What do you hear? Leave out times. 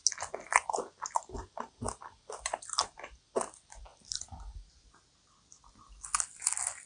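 Close-up mouth sounds of a person chewing a cream-filled kouign-amann pastry: quick moist, crackly clicks of the flaky caramelised crust.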